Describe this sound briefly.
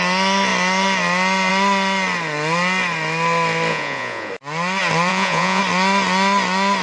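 Stihl 382 two-stroke chainsaw running at high revs as it rips a plank lengthwise, its pitch wavering under the load of the cut.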